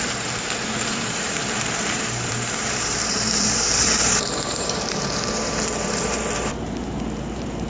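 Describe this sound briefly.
Sliced chicken breast sizzling as it fries in a flat pan, with swells in the sizzle now and then as the pieces are stirred with a silicone spatula. The sizzle slowly gets quieter as the chicken cooks through.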